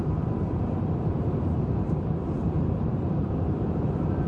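Steady low rumble of engine and airflow noise inside the cabin of an Airbus A350 on approach with flaps extended. The engines are Rolls-Royce Trent XWBs.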